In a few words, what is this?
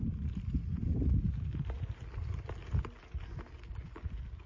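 rain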